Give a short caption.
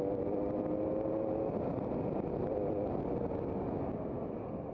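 Trail motorcycle engine heard from the rider's helmet camera.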